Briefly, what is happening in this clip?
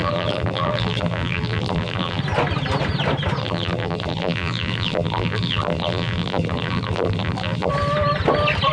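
Chickens clucking and chicks peeping continuously, many short, quick, falling chirps over lower clucks, with scattered sharp taps as the flock feeds.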